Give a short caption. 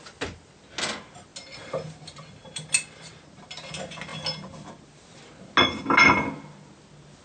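Metal barbell weight plates and bar clinking and clanking as they are handled.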